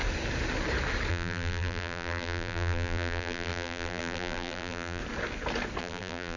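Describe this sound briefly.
Commencal Meta AM enduro mountain bike descending a dirt trail at speed.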